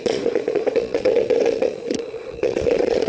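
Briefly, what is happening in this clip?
Consumer ground firework cake firing: rapid popping and crackling shots in volleys over a steady rushing noise, with short pauses between the volleys a few times.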